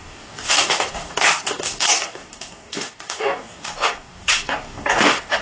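Long 260 latex modelling balloon rubbing and squeaking under the hands as it is squeezed and twisted, in a string of short, irregularly spaced sounds.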